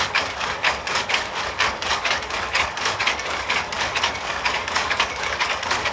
Soundscapes > Indoors
Traditional Korean Textile Machines – Ganghwa Workshop Rhythms
UID: KR-GANGHWA-251108-1130-006 Recorded at the Sochang Experience Center in Ganghwa-eup, Ganghwa Island, Korea. Two traditional textile weaving machines operate side by side, each following its own rhythm, converging and separating in stereo space.
machinery, textile, looms, weaving, korea, factory, field-recording, rhythm, stereo, ganghwa